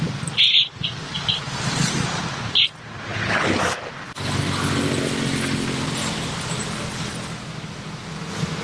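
A motor engine running steadily in the background, a low even hum. Two short high chirps come in the first three seconds.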